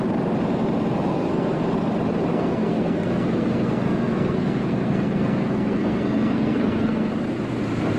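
Small floatplane's piston engine and propeller running steadily, heard from inside the cabin.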